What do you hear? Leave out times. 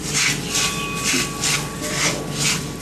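Silicone spatula stirring a thick paste of milk powder, sugar and milk in a nonstick frying pan.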